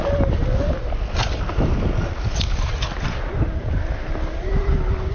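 Mountain bike riding a rough trail: wind buffeting the microphone with a steady low rumble, and the bike rattling and knocking over the ground a few times near the middle. A thin squeal sounds briefly at the start and again about five seconds in.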